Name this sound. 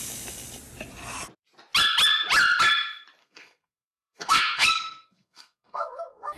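dog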